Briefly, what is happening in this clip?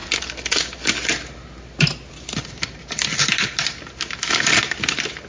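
Crinkling and rustling of plastic packaging with quick clicks, in bursts, as wire leads with small plug connectors are pulled out and sorted by hand.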